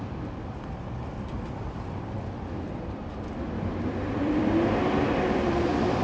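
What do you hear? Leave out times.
R188 subway trains running on an elevated steel structure.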